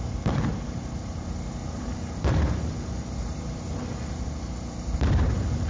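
Aerial firework shells bursting: three loud booms two to three seconds apart, the last the longest and heaviest, over a steady low rumble.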